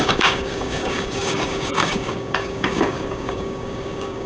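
Measuring cup scooping self-rising flour from a paper bag: rustling of the bag with a few short knocks and scrapes of the cup, the loudest about half a second in. A faint steady hum runs underneath.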